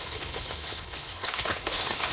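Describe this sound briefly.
Fine semolina pouring from a plastic bag into a large plastic bowl: a steady grainy hiss.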